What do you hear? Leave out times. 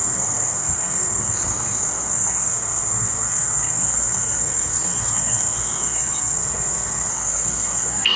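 A steady, high-pitched insect drone runs without a break.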